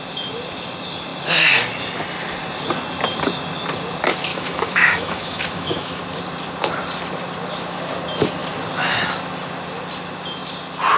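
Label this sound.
cricket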